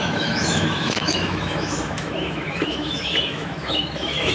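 Small birds chirping around a cow being milked by hand, over a faint swish of milk streams squirting into a steel bucket. One sharp click comes about a second in.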